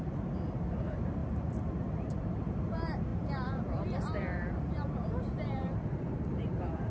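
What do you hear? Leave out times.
Steady, loud low rumble of airliner cabin noise.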